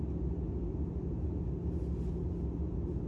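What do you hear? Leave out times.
Steady low rumble of a jet airliner's cabin in flight, heard from inside the cabin.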